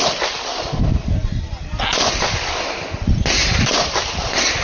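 Four pistol shots fired at range targets: one at the very start, one about two seconds in, and two close together about three and a half seconds in.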